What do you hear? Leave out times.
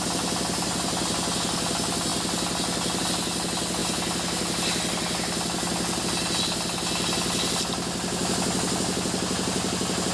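Band sawmill running steadily, its blade ripping a mahogany log into boards.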